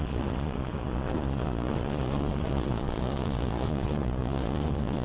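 Wind buffeting the microphone of a handheld camera carried at riding speed on a Solowheel: a loud, steady rumble and hiss, swelling a little a second or two in.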